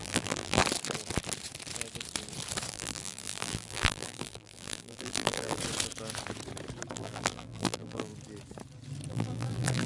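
Clear cellophane wrap on a dried-fruit gift basket crinkling as it is handled, a dense run of small crackles.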